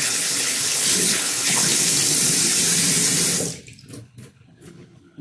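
Bathroom sink faucet running steadily, with water splashing, then shut off suddenly about three and a half seconds in, leaving a few faint clicks and drips.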